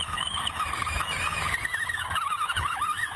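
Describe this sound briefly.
Electric motor and gear drivetrain of an Axial AX10 RC rock crawler whining, the pitch rising and falling with the throttle. Knocks, rattle and scraping come through a camera on its frame as it crawls over rocks and dry leaves.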